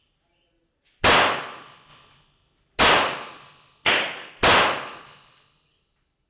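Taurus PT945 .45 ACP pistol fired four times: a shot about a second in, another a couple of seconds later, then two quick shots about half a second apart, each followed by a brief echo.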